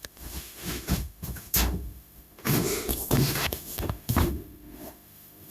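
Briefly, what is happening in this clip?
Irregular knocks, clicks and scrapes with rustling between them, the sound of handling and bumping in a small room.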